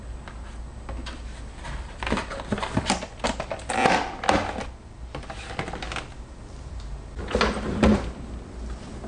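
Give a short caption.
Handling sounds from a clear plastic clamshell container of button mushrooms and kitchen paper being packed on a counter.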